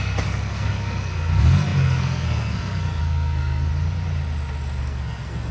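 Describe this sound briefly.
Off-road vehicle engine revving in repeated pulls.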